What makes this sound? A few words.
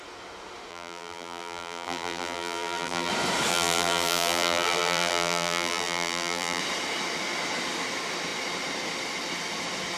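freight train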